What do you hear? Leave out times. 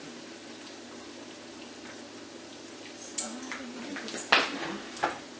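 Metal fork and tongs clinking and scraping against a skillet while plantain fritters are turned and taken out of the frying oil.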